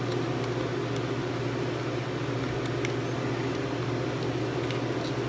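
Steady low background hum, with a few faint, light clicks scattered through it.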